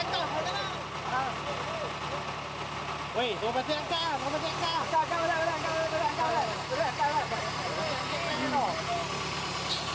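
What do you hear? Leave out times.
Diesel engine of heavy machinery idling steadily, with several men's voices calling out over it.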